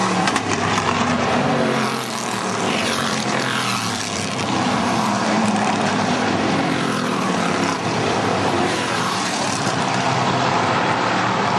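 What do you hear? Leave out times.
A pack of hobby stock cars racing on a paved oval, several engines running hard at once. Their pitch rises and falls over and over as the cars pass and go through the turns.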